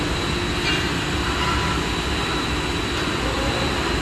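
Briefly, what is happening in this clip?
A 10-tonne electric overhead travelling crane running, a steady mechanical rumble.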